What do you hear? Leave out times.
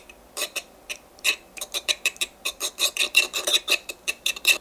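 Small metal wire whisk beating eggs and milk in a stoneware bowl.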